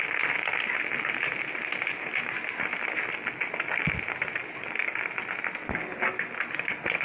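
Egg frying in oil in a flat pan, the oil sizzling with many sharp crackles and pops. Two duller knocks, about three and a half and five and a half seconds in, come from a metal spatula against the pan.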